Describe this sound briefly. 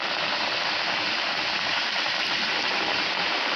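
Murukku dough spirals deep-frying in hot oil: a steady sizzle with dense bubbling.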